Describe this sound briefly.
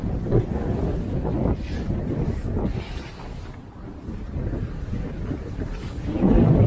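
Wind buffeting the microphone over skis hissing and scraping through snow, swelling and fading with each turn, with an occasional short sharp tap.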